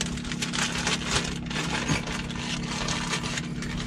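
A small plastic bag of metal pinch hose clamps being handled and opened: irregular crinkling of plastic with light metallic clinks, and a sharper clink near the end.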